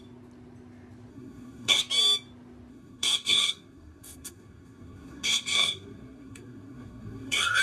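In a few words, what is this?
parrot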